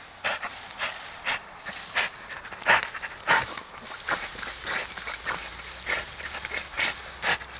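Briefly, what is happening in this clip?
American Staffordshire terrier panting and breathing hard right at the microphone, with irregular short scrapes and knocks as it jumps at the camera.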